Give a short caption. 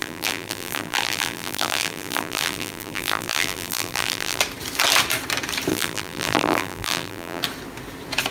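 Tarot cards being handled on a table: faint, irregular clicks and snaps of card against card.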